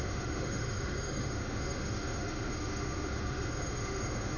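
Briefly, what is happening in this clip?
Steady aircraft engine drone heard from on board: a continuous low rumble with several constant whining tones above it.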